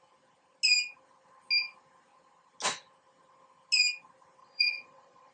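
Profoto B1 500 AirTTL and D1 500 Air studio strobes fired together twice, about three seconds apart: each firing is a sharp pop from the flash tubes. After each firing come two short, high beeps, about one and two seconds later, as the heads finish recharging and signal they are ready to fire again.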